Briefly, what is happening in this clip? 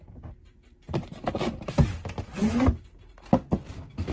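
Cardboard sneaker box and its tissue paper being handled: scattered clicks and knocks.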